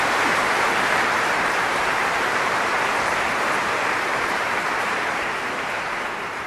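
Audience applauding: dense, even clapping that fades near the end.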